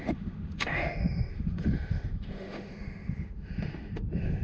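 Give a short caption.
Irregular metal clicks and knocks from a socket wrench, bolts and parts as a tractor's PTO stub shaft is unbolted and pulled out of its housing, over a low rumble.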